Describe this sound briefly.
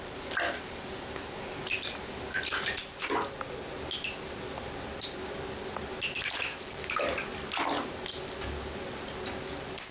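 Savannah cat's paws splashing and slapping in shallow water in a bathtub as it swats at goldfish: irregular short splashes and taps, some in quick clusters.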